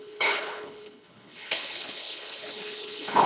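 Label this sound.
water tap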